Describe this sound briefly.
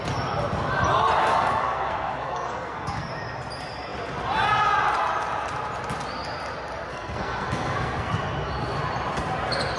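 Indoor volleyball play in a large gym: sharp smacks of hands on the ball and balls bouncing on the hardwood floor, mixed with players' shouts and chatter that echo through the hall.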